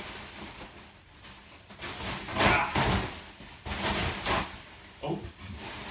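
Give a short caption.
Bubble wrap and a plastic bag crinkling and rustling as a wrapped bicycle frame is lifted out of a cardboard box.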